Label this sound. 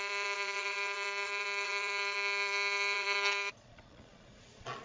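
fret saw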